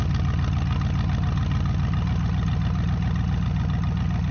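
Chevrolet Silverado pickup's engine idling steadily, heard right at the exhaust tailpipe: an even, unchanging low rumble.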